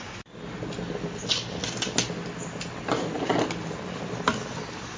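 Light clicks and taps with a short rustle as shredded cabbage is tipped from a plastic colander into a pressure cooker's inner pot.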